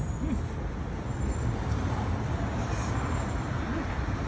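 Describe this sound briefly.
Street traffic noise: a steady rumble of passing vehicles.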